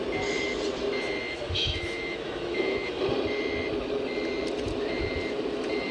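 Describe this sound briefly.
Scale RC Mercedes-Benz Actros SLT heavy-haulage truck's sound module playing regular, evenly spaced reversing beeps over a steady simulated diesel engine hum. Two sharp clicks come late on.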